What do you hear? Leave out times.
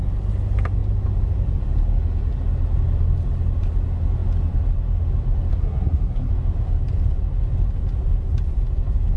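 Car driving slowly on an unpaved dirt road, heard from inside the cabin: a steady low rumble of engine and tyres.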